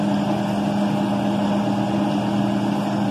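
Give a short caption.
Steady electric motor hum in a kitchen, with a low drone and its overtones.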